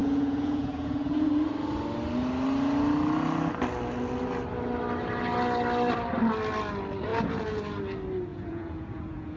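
A high-performance sports car engine revving hard out on the track. Its pitch climbs for about four seconds, breaks briefly, holds, then falls away and grows fainter near the end.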